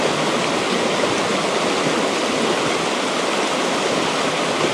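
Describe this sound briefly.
Fast mountain stream rushing over rocks: a steady, even wash of whitewater noise.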